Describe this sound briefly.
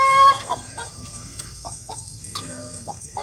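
Hens clucking.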